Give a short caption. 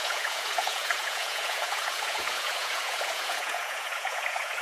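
A small rocky creek running and splashing over stones and a little cascade: a steady, even rush of water.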